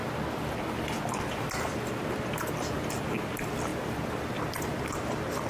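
Close-miked mouth sounds of someone chewing firm, chewy raw fish sashimi: a string of small wet clicks and smacks, with one sharper click a little under two seconds in.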